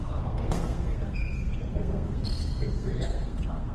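Badminton rally on a wooden sports-hall court: a few sharp racket strikes on the shuttlecock, about a second in, near three seconds and again at the end, with short high squeaks of shoes on the hall floor in between.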